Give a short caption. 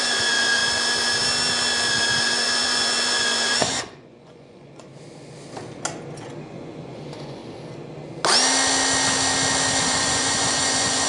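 Milwaukee M18 cordless portable band saw cutting through a metal bar clamped in a vise, a steady motor and blade whine.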